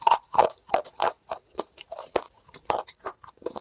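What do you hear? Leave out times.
Crunching and chewing of pieces of clay pot coated in creamy clay paste: a rapid, irregular run of sharp crisp cracks with softer wet chewing between them.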